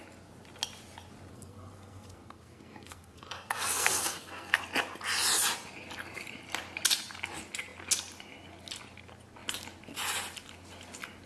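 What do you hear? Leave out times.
Close-up eating of braised noodles with pork belly: wet chewing, lip smacks and slurps.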